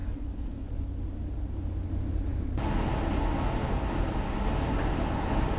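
Steady low rumbling background noise, changing abruptly about three seconds in. Near the end, a short whining voice sound falling in pitch from a grown man playing a baby being spoon-fed strained peas.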